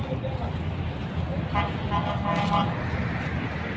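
A vehicle horn sounds about two seconds in, a short toot and then a longer one, over a steady rumble of traffic and crowd voices.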